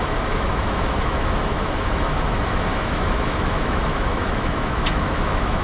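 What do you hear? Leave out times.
Steady rumble of a ferry under way: engine and machinery hum mixed with wind on the microphone and water rushing along the hull.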